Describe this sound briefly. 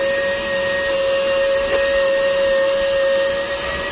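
RC crawler servo winch motor and gears whining steadily while reeling its line under the load of a hanging 3 kg scale crawler.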